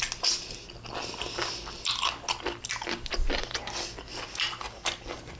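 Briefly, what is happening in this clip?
Close-miked biting and chewing of raw green mango, with many sharp, crisp crunches at an irregular pace.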